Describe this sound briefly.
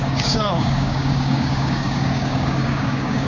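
A motor engine running steadily with a low rumble and a constant low hum.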